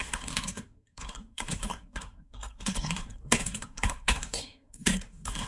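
Typing on a computer keyboard: quick runs of keystrokes with a couple of short pauses.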